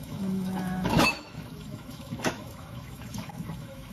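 Tap water running into a stainless-steel sink during hand dishwashing, with a sharp clatter of dishes knocking about a second in and a lighter knock a second or so later.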